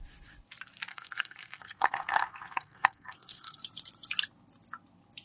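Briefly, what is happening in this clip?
Close-miked makeup-repair handling sounds. First comes a quick run of light clicks from a metal spatula working product in a metal pan.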